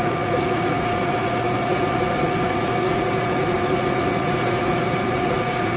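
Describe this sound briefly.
Aquarium water pump running with a steady hum of several fixed tones, with water trickling into the tank.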